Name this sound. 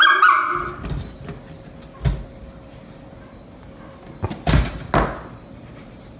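human voice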